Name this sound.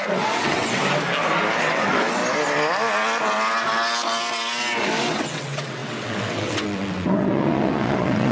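car engine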